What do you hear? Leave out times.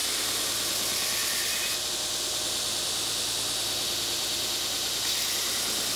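Belt sander running steadily with a loud hiss and a low hum underneath, as a hickory axe handle is sanded against it.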